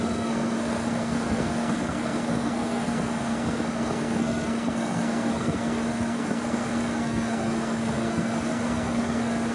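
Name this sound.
truck engine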